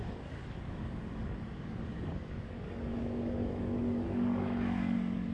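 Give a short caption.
Steady wind and road noise from a vehicle driving along a street.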